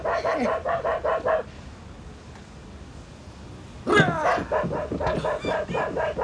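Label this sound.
dog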